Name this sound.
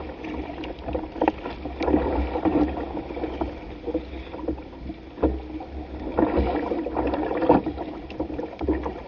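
kayak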